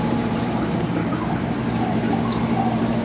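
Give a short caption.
Large aquarium's circulating water splashing and trickling steadily, over a constant low electric hum from its pump.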